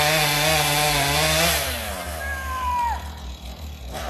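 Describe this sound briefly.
Gas chainsaw running as it cuts into a standing tree's trunk, its engine pitch sagging and rising under load.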